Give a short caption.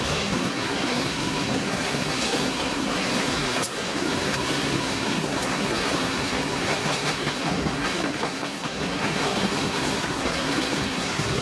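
Canadian Pacific freight train's cars rolling past close by: a steady rumble of steel wheels on rail with clickety-clack over the rail joints. A few sharp clicks stand out.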